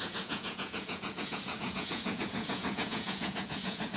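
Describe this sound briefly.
Ivatt Class 2MT steam tank locomotive No. 41241 working toward and past with its coaches.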